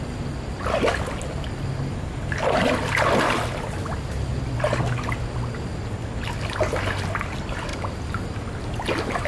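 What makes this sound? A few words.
water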